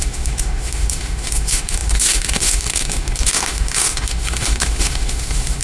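A baseball card pack's crimped paper wrapper torn open and crinkled by hand: a run of sharp rustling and tearing sounds, loudest in the middle.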